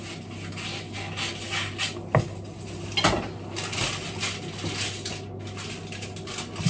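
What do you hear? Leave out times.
Wooden spoon scraping and knocking against a mixing bowl of cake batter.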